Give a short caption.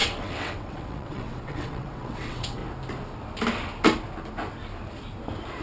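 Scattered wooden knocks and taps as a board is handled and pressed by hand against the bottom of a door.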